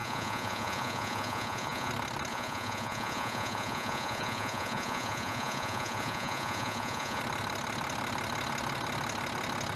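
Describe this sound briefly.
International DT466 inline-six turbo diesel engine of a dump truck idling.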